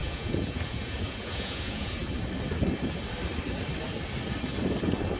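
Express passenger train running on the line: a steady rumble of wheels on track with irregular clatter, and a brief hiss about two seconds in.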